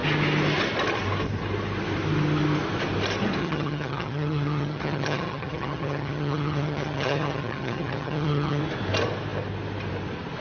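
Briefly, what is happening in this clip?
Frozen French fries packing machine running.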